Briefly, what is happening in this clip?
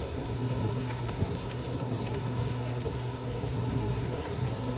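Water pouring into the tub of a Panasonic NA-FD10X1 top-load washing machine during its first fill.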